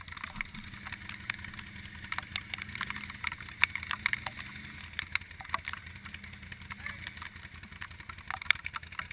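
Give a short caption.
ATV engine idling steadily, with many irregular sharp ticks over it.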